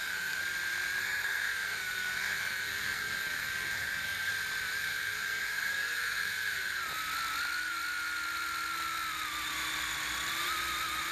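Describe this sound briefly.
WLtoys V262 quadcopter's motors and propellers whining steadily, as picked up by the camera on the craft itself.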